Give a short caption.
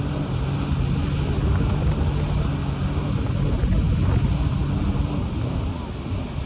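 Towing motorboat's engine running at speed, with water rushing through the wake and wind buffeting the microphone.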